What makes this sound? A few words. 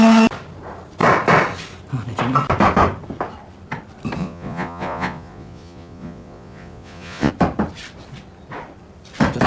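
power tool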